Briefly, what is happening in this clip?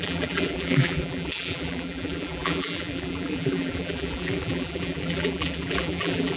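Scattered small clicks and taps of a screwdriver and fingers on an Acer Aspire laptop's plastic hinge cover as its screws are undone.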